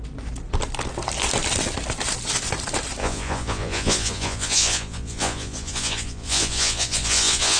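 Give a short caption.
Plastic and foil baseball card pack packaging crinkling and tearing as it is pulled open by hand.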